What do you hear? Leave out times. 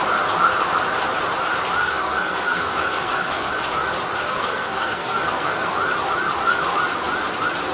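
A siren wailing in a fast yelp, its pitch rising and falling rapidly over and over.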